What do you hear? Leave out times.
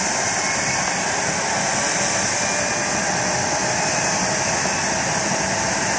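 BK 117 helicopter's twin turbine engines spooling up on the ground before lift-off.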